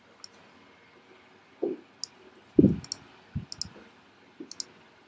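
Computer mouse clicking, about eight short separate clicks spread out with uneven gaps, as anchor points are placed with Illustrator's pen tool. A few soft low thumps come between the clicks, around the middle.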